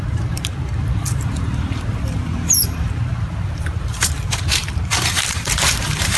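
Dry fallen leaves rustling and crackling as a macaque moves across the leaf litter close by, loudest in the last two and a half seconds. Scattered faint clicks come before it, and a brief high chirp sounds about two and a half seconds in.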